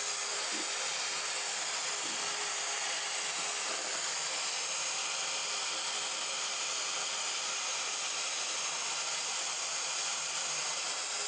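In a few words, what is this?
electric mixer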